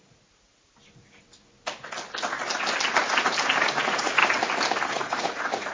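Audience applause, many hands clapping, that starts suddenly about one and a half seconds in and cuts off near the end.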